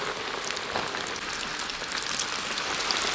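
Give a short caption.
Battered fish strips deep-frying in hot peanut oil.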